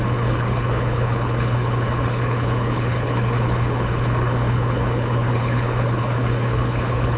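Steady low hum with a constant hiss, unchanging throughout: the background noise of the recording room and microphone.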